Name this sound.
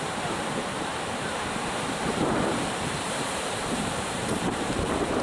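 ocean waves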